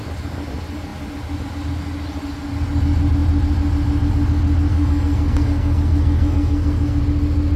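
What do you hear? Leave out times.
An engine running steadily.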